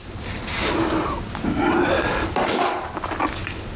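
Plastic zip ties being joined end to end, one pulled through the other's locking head with a short ratcheting rasp, loudest about two and a half seconds in, among smaller clicks and plastic handling noise.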